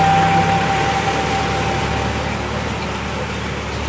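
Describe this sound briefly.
Sonalika DI 745 III tractor's diesel engine running under load as it drives a rotavator through flooded paddy mud.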